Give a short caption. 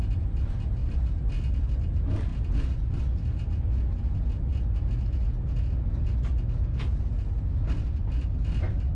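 Railway locomotive running along the line, heard from the cab as a steady low rumble with occasional knocks.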